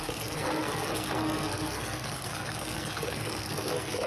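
Chicken curry simmering in a pan: a low, steady bubbling hiss of the cooking liquid.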